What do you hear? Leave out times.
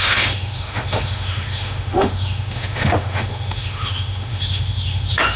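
Steel trowel scraping and spreading cement mortar, and hollow concrete blocks being set and tapped into place: a series of short scrapes and knocks, over a steady low hum and a thin high tone.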